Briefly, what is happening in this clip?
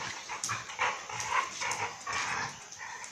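Two dogs play-fighting, giving short barks and yips amid scuffling.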